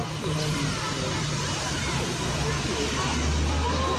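A car driving up the street, its engine a low hum that grows stronger about three seconds in as it approaches.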